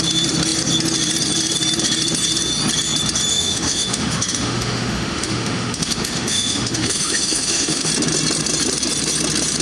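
Heavy road-repair machinery running steadily: an engine hum under a loud, constant hiss, easing off briefly about five and a half seconds in.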